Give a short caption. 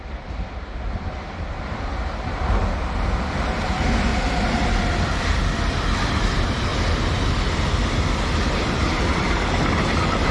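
A train passing close by on the rails.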